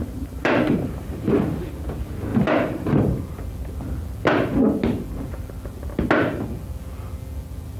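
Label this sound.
knocks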